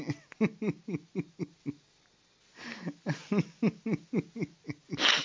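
A man's stifled laughter muffled behind his hand: a quick run of short pitched pulses that trails off, a brief pause, then more pulses and a breathy gasp near the end.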